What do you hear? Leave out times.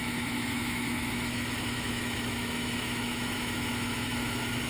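Single-engine light aircraft's piston engine and propeller droning steadily, heard from inside the cabin in flight.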